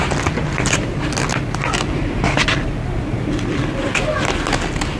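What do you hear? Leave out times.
Folded paper puppet being worked by hand.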